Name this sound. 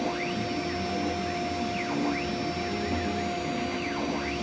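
CNC router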